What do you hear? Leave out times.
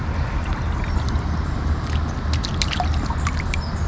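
Small water splashes and drips as a hand works in a landing net in shallow water.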